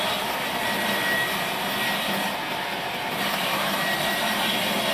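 Large vertical bandsaw cutting lengthwise through a thick live-edge wooden slab: a steady whir of the running blade and the cut, with a faint high whine that comes and goes.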